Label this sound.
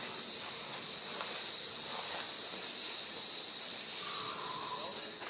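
insects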